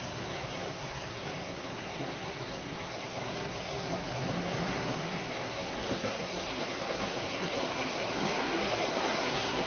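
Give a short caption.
Diesel-hauled passenger train passing through the station.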